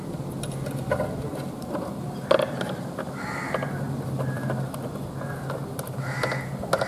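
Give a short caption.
Small clicks and scrapes of a screwdriver turning the wire-terminal screws on a solar charge controller, with crows cawing now and then in the background.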